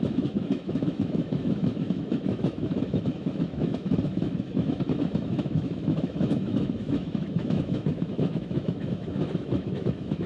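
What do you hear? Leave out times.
Heritage passenger train running along the line, its wheels rumbling and clattering steadily over the track, heard from an open carriage window.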